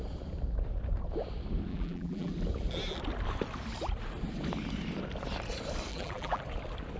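Wind buffeting the microphone over lapping river water, with a brief hiss about two and a half seconds in.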